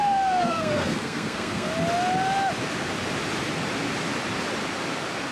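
A wooden fishing boat sliding down the slipway into the water, its hull throwing up a rushing splash and wave. Two long drawn-out calls from people ring out over it, one falling in pitch near the start and one rising about two seconds in.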